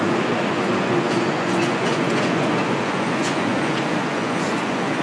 Lexington Ave, New York, NY, USA - A trash can in Lexington Ave
Sound of a wheeled trash can, traffic, sirens, and sidewalk constructions in Lexington Ave, Manhattan.
United States, March 2022